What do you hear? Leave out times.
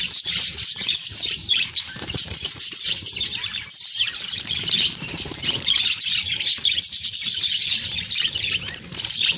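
A flock of budgerigars chattering nonstop in a dense high warble while fluttering their wings and rustling through leafy greens as they bathe in them.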